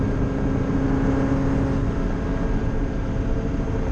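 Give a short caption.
MGF race car's engine heard from inside the cabin under racing load, its note climbing under acceleration and dropping back at each lift or gear change, over road and wind noise. The revs are held to about 6,000–7,000 rpm to spare the engine after a head-gasket scare.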